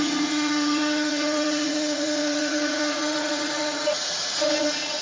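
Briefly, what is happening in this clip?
CNC router spindle running with a steady high whine and a hiss as its bit carves wood.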